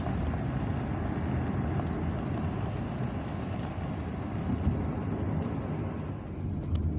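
Steady road and engine noise of a moving car, heard from inside the cabin: a low, even rumble.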